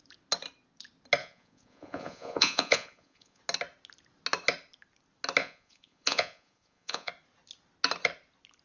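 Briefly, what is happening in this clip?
A metal spoon clinking and scraping against a glazed terracotta baking dish while butter and juices are spooned over baked cod loin.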